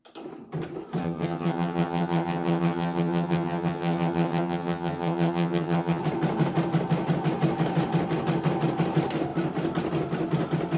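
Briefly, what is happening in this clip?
CNY E900 embroidery machine: six short beeps from its touch-panel buttons.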